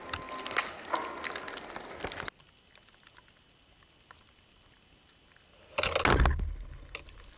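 Ski edges scraping and chattering on snow as a racer carves through a gate, cutting off to near quiet. About five and a half seconds in there is a sudden loud rush with a deep thump as a racer sweeps past the low camera at the gate, fading out over the next two seconds.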